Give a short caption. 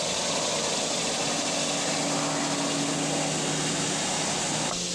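Summer woodland ambience: a steady high drone of insects, with a low hum underneath that changes abruptly several times.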